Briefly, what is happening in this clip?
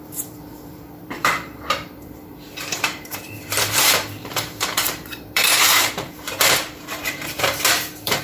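Light clicks and taps of fluted metal cake moulds set down on a metal baking tray, with a pastry brush against a glass bowl, while mini cakes are glazed.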